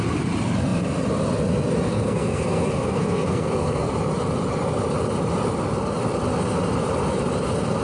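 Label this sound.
blowtorch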